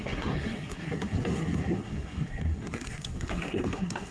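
Boat rocking on open sea, with water slapping the hull and wind on the microphone. An angler's spinning reel and rod knock and click now and then as a small fish is wound in and lifted from the water.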